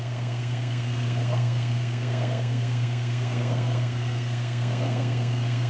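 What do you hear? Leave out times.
Belt-driven 2016 Speed Queen top-load washer in high-speed spin, the tub speeding up.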